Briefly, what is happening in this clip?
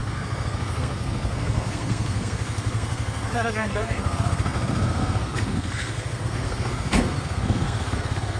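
Vehicle engines running with a steady low hum, motorcycles among them, while people talk in the background.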